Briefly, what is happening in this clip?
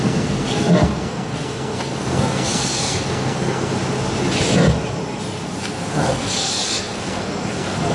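Automatic pulp-moulding egg tray forming machine running in a steady cycle.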